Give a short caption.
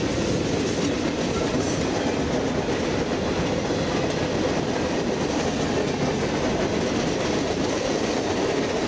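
Freight train of covered hoppers and tank cars rolling past steadily, its steel wheels clattering over the rails.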